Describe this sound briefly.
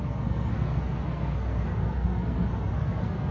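Steady low engine rumble of street traffic.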